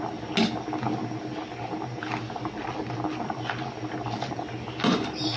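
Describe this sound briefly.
Stainless-steel pot of fish and pechay in coconut milk simmering on the stove: a steady hum with small pops and crackles.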